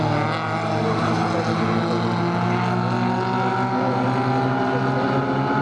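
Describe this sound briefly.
Several stock-car engines running together as a pack circles the oval track, their pitches rising and falling slightly as they go.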